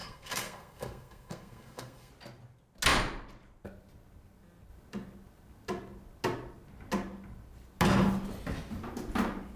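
Footsteps and light knocks on a hard floor, then a sharp bang about two and a half seconds in and a louder bang about seven and a half seconds in, the loudest sound here.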